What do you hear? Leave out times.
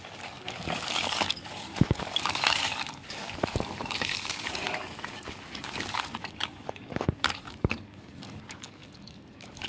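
Small knife scraping and cutting into dry slabs of multani mitti (Fuller's earth clay), with sharp clicks and crumbling as flakes break off.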